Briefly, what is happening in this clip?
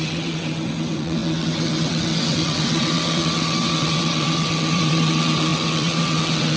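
Large diamond-segment circular saw blade of a stone-cutting machine running through a stone block under water spray: a steady motor hum under a grinding hiss.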